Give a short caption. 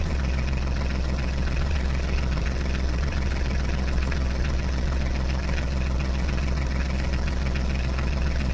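Tractor engine sound running steadily at a deep idle with a knocking beat.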